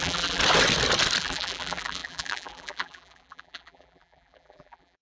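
A car crash heard from inside the vehicle: a sudden loud impact with crunching and the windscreen shattering, then scattered cracks and tinkles of glass thinning out over a few seconds. The sound cuts off suddenly about four and a half seconds in.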